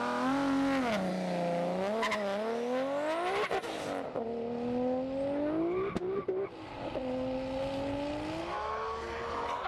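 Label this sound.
car engine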